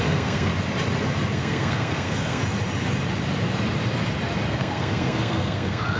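Double-stack intermodal freight train rolling past, its well cars' wheels on the rails making a steady, unbroken rumble.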